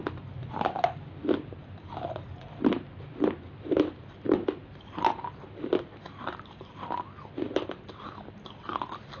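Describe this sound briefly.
Close-miked chewing and biting: a person eating small pieces of food by hand.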